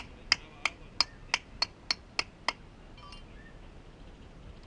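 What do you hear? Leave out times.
A hand tool striking a conch shell again and again to knock it open.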